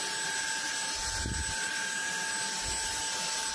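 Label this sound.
vacuum cleaner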